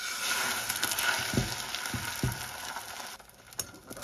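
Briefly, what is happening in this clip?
Beaten egg sizzling in hot oil in a small nonstick saucepan.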